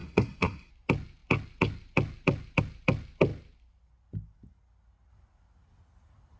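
Claw hammer nailing down the top of a dog platform: about a dozen sharp, even strikes, roughly three a second, that stop about three and a half seconds in, then one lighter strike a moment later.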